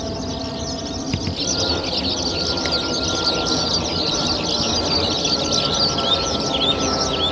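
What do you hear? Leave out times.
Embraer ERJ170 jet overhead, its twin turbofan engines fading steadily as it flies away.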